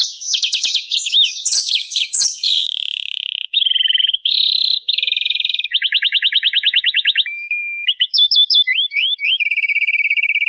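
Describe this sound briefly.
Songbirds singing one after another in a combined masteran mix.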